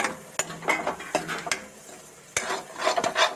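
A spatula scraping and knocking around a steel kadhai in quick irregular strokes as onion pieces and masala paste are stirred, with oil sizzling underneath.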